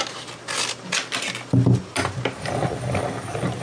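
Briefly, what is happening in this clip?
A hand-cranked die-cutting machine runs a plate sandwich through its rollers, a low rumble lasting about a quarter of a minute. Sharp clicks and clacks come from acrylic cutting plates and a metal die being stacked and taken apart.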